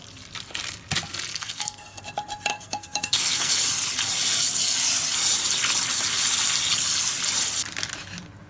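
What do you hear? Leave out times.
Kitchen sounds: scattered light clicks and knocks.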